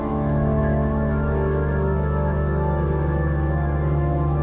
via Conservatorio, Church of Santa Maria della Passione, Milan, Italy - In cornu Epistolae organ, Santa Maria della Passione
The “In cornu Epistolae organ” played to announce the beginning of the mass at Santa Maria della Passione, in Milan. The organ's doors, painted by Daniele Crespi, are open. The church is still empty.